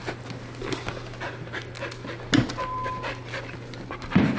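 Dog panting with quick, short breaths, with a knock on the floor about two and a half seconds in and a louder knock shortly before the end.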